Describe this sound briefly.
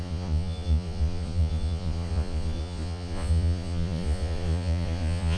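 Car driving over cracked, patched asphalt, heard through a camera mounted outside on the bonnet: a steady low rumble of wind and tyre noise with a few knocks from bumps in the road.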